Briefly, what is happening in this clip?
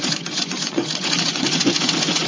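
Singer 127 vibrating-shuttle sewing machine starting up abruptly and stitching through felt at a steady speed, with a fast, even ticking of the needle and shuttle. Fitted with a replacement shuttle carrier, it runs much quieter, without the clunking that the broken carrier spring caused.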